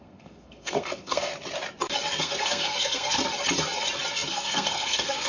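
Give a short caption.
A metal spoon stirring a thick soy-sauce braising sauce in a stainless steel mixing bowl.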